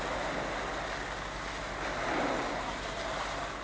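Steady rushing outdoor noise from the field recording, with no distinct events, cutting off at the very end.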